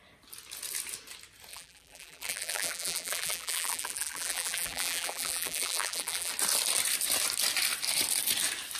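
Close crinkling and crackling of plastic, steady from about two seconds in.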